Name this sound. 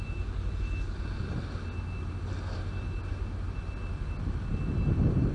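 traffic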